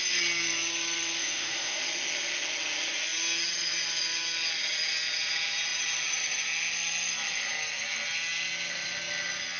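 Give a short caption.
Handheld angle grinder with a cutting disc slicing through a ceramic floor tile.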